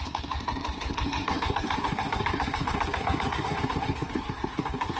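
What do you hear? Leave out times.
Công nông's single-cylinder diesel engine running with a fast, even chugging.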